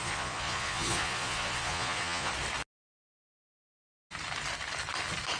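Cellophane noodles, meat and vegetables sizzling in a wok: a steady hiss that breaks off into complete silence for about a second and a half, then comes back with a couple of sharp knocks of the spatula against the pan near the end.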